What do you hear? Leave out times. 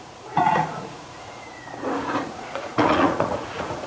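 Scattered clinks and knocks of a utensil against a clay cooking pot as pieces of lamb are spooned in, with some speech.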